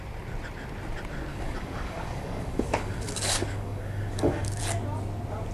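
A few brief rustles and scuffs, then a steady low hum of a shop's refrigeration that sets in about halfway through.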